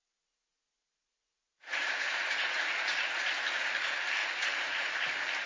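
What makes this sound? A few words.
applause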